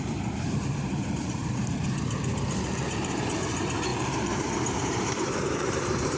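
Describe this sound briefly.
Mahindra tractor's diesel engine running as the tractor, with its mounted harvester, drives over steel ladder ramps.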